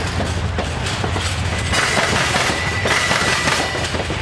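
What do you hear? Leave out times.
Amtrak passenger train passing close by, its wheels clattering steadily over the rail joints.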